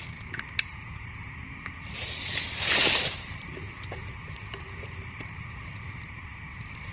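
Dry fallen leaves crackling and rustling for about a second and a half as a person shifts his seat on the leaf-covered forest floor, after a few small sharp clicks.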